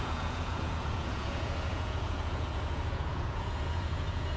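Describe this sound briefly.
Heavy truck engine idling steadily.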